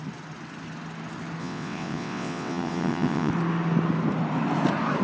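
Steady motor-vehicle engine hum with one held low tone, growing gradually louder and then dropping away. Near the end come two sharp clunks as a car door is opened.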